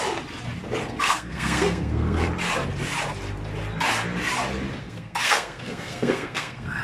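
Shovel and hoe blades scraping and chopping through wet concrete mix on the ground, in a string of short, irregular strokes.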